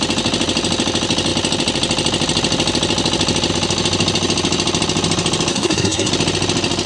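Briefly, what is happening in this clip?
Outrigger fishing boat's engine running steadily.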